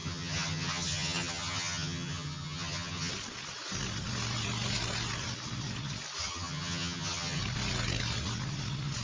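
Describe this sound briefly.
Petrol walk-behind push mower running steadily under load as it cuts through tall, thick overgrown grass.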